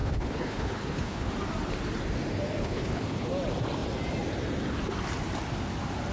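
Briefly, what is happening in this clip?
Shallow stream rushing over rocks, a steady, even rush of water.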